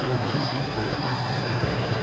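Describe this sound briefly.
T-14 Armata tanks and other tracked armoured vehicles driving past on pavement.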